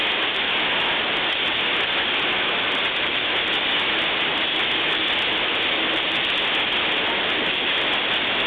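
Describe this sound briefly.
Freight train of tank wagons rolling past at close range: a steady, loud, unbroken rush of wheels on rail.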